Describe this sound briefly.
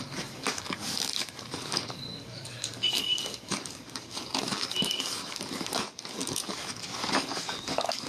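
Scissors cutting through brown packing tape on a cardboard parcel: irregular crinkling and tearing of the tape as the blades slit it.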